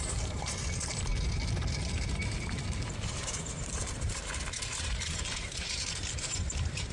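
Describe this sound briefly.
Stone roof roller being dragged across a flat packed-earth roof, rolling to compact the mud surface: a continuous uneven low rumble with gritty crunching of grit under the stone.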